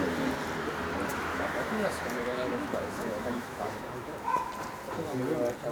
same time as perspective IIA, now close to the entrance of the bar, the same dog an chickens of perspective IIA in the background, lazy people talking on the chairs in the foreground. At some times it could be heard the sound of some kids in the background training football (perspective IIC)